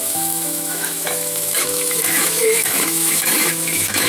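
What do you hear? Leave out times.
Peanuts frying in oil in a large iron wok, with a metal spatula scraping and turning them over and over.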